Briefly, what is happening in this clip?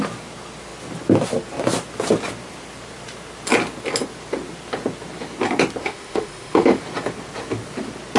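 Scattered light clicks and knocks of hands handling the supply hose and plastic parts at the oil access door of a Predator 3500 inverter generator, at uneven intervals.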